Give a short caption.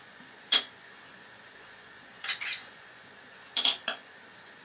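A metal spoon clinking against a ceramic bowl and a glass baking dish while thick sauce is spooned out.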